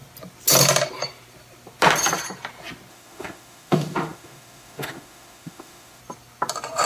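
A steel bandsaw blade being handled and looped over a portable bandsaw's wheels, knocking and scraping against the saw's metal wheels and housing: about five separate clacks with a short ring, and a longer rattle near the end.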